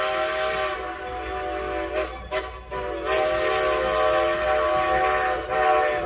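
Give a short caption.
Steam locomotive working.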